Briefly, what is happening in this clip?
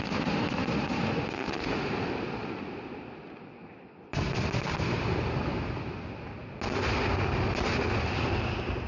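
Aerial fireworks display.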